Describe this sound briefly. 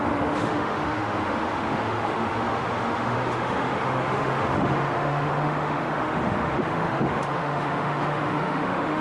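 Steady rushing noise of city street traffic.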